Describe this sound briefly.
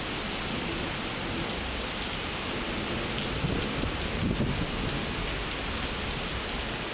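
Heavy thunderstorm rain pouring onto a flooded paved parking lot, a dense steady hiss of falling water.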